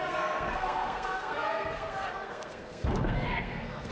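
Spectators and corners shouting, then about three seconds in a loud thud as a fighter's body is slammed down onto the ring canvas in a takedown.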